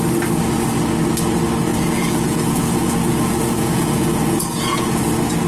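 Sausage, onions and bell pepper strips sizzling in frying pans, with a few light clicks of a spatula against a pan over a steady hum.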